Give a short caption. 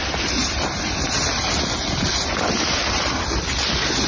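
Rustling and crunching of tall dry grass and weeds as people and a tracking dog push through them on foot, with wind rumbling on the microphone.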